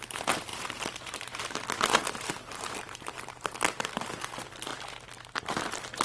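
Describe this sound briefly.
Plastic poly shipping mailer being worked open by hand: the bag crinkling and rustling in irregular bursts as its packing tape is peeled back, with a few sharper crackles along the way.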